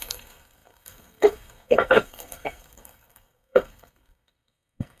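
A steel ladle stirring chopped onions in oil in a clay pot: a handful of short, separate scrapes and knocks of the ladle against the pot, with faint sizzling that dies away in the first half second.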